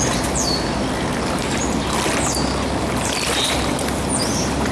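Steady rushing outdoor noise, with a small bird giving several quick, high chirps that slide downward.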